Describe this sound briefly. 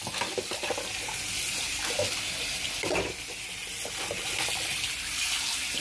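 Tap water running into a stainless steel sink while dishes are washed, with a few sharp knocks of bowls and utensils against the sink.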